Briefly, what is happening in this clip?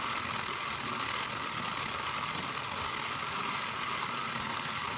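Toy remote-control car's small electric motor and gears whining steadily as it drives, cutting out briefly a few times.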